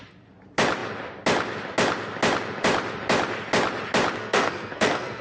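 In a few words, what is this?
rifle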